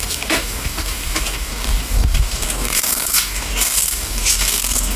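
Kitten gnawing and crunching on a dried fish held in its paws, close to the microphone: irregular crunchy bites.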